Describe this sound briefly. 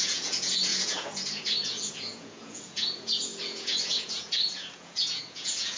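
Eurasian tree sparrows chirping.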